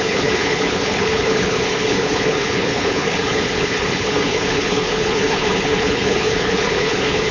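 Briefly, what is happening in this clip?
Christ Aquatus Prime rollover car wash's drying blowers running as the gantry passes its roof dryer nozzle over the vehicle. The blowers give a steady rushing sound with a hum and a faint high whine.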